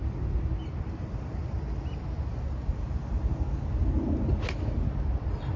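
A golf iron strikes a ball off a driving-range mat: one sharp crack of impact nearly four and a half seconds in, over a steady low rumble of background noise.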